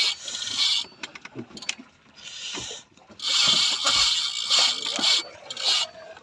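Spinning reel ratcheting in bursts under the pull of a hooked stingray on a bent rod, the longest burst in the middle.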